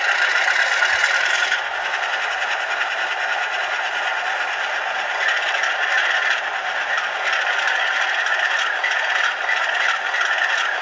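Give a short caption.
Sound of an HO-scale Alco RS-3 model locomotive's LokSound 5 decoder: the diesel engine sound plays through the model's small onboard speaker, with a steady rattling clatter throughout.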